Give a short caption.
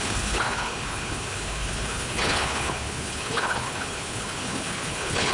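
Steam tank locomotive No 34 working slowly.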